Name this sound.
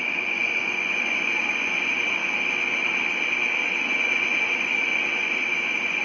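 food processor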